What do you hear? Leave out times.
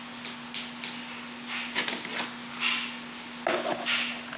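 Makeup brushes and plastic makeup containers being handled: soft brush taps and swishes and small plastic ticks.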